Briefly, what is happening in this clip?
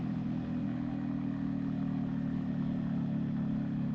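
Yamaha XSR155's single-cylinder four-stroke engine running under way.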